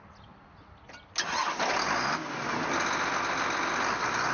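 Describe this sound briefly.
Case IH tractor.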